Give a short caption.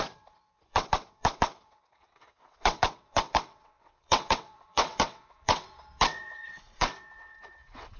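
Open-division competition pistol firing rapid shots, mostly in quick pairs (double taps) with short pauses between strings as the shooter moves.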